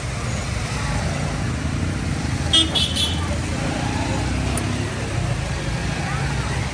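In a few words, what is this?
traffic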